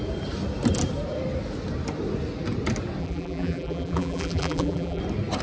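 Scattered sharp clicks and knocks from handling a display washing machine, with a quick run of clicks near the end as its program selector dial is turned. A low steady store background murmur sits underneath.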